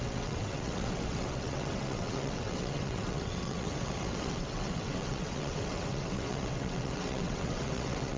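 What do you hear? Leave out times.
Steady rush of air streaming over a glider in flight, heard inside the closed cockpit with no engine. It keeps an even level, with no breaks or sudden sounds.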